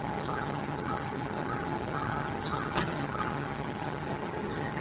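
A bird calling: a quick run of short rising-and-falling notes, about three a second, then lower calls near the end, over a low steady background with a faint steady tone. A single sharp knock sounds about two and a half seconds in.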